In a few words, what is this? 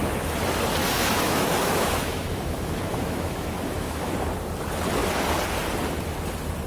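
ocean waves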